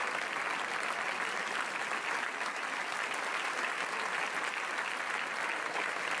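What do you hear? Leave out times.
Large theatre audience applauding steadily and densely at a curtain call.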